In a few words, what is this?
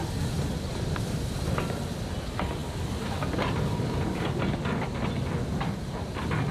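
steam train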